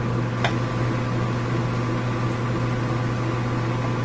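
Steady low hum of running machinery with a faint hiss, and one small click about half a second in.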